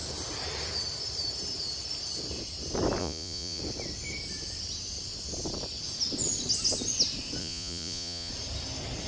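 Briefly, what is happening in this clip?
Birds chirping and calling over a steady high insect buzz, with rustling and a few soft thumps from walking through grass.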